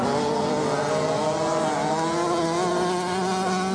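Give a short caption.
Several off-road motorcycle engines revving, their pitch rising and falling as the bikes accelerate and back off through a turn on the sand.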